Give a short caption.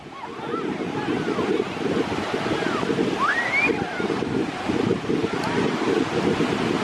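Ocean surf breaking and washing up the shore, with wind buffeting the microphone.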